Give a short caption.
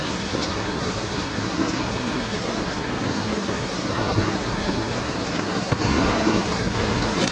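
Mountain stream water rushing over rocks, a steady rush.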